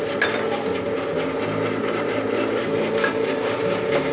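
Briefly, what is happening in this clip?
Commercial stand mixer running steadily, its wire whisk whipping egg whites as sugar is added.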